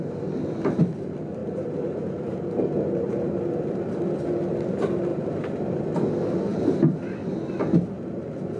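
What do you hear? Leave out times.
Train running, heard from inside the driver's cab: a steady low hum with a pitched drone that shifts now and then, and scattered sharp clicks and knocks.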